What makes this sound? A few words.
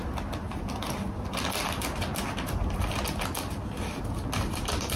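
packet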